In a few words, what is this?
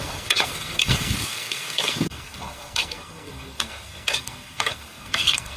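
spatula in wok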